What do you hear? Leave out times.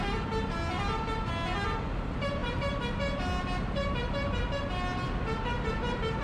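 Heavy diesel engines idling in a steady low rumble.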